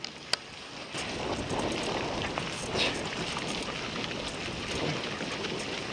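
Water rushing and splashing as a racing kayak and a canoe are paddled past close by, with wind noise on the microphone. Two sharp clicks right at the start.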